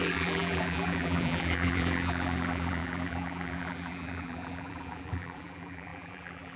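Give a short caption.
Road traffic passing close by.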